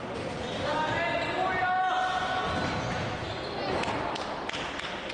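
Echoing sports-hall din of an indoor football game: a voice shouts for a couple of seconds about half a second in, over steady crowd and player noise. Toward the end come several sharp knocks of the ball being kicked and bouncing on the hard hall floor.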